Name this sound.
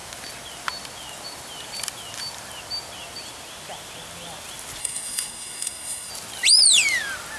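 whistle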